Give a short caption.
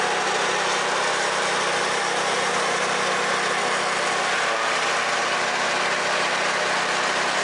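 A Realish RAPL-CC-9ZP-1.0 chaff cutter running steadily, its four rotating blades chopping green stalks fed into the hopper into short fodder.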